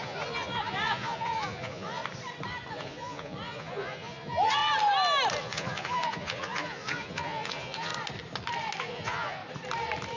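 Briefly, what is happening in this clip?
Game sounds of a 3x3 basketball match on an outdoor court.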